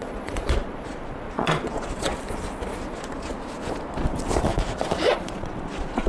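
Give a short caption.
Cardboard box being cut open with a knife: irregular scrapes, taps and knocks as the blade slices the packing tape and the flaps are pulled apart.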